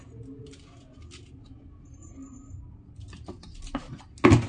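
Uncooked rice poured from a plastic jar into a clay karwa pot and pressed down by hand: faint rustling and small ticks of grains, with a brief louder noise near the end.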